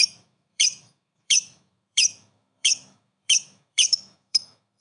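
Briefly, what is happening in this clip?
Blue masked lovebird chattering.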